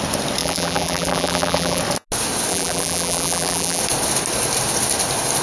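Wood fire burning in the long horizontal fire tube of a rocket stove: a steady rushing draft with a few sharp crackles. The sound cuts out for a moment just over one and a half seconds in.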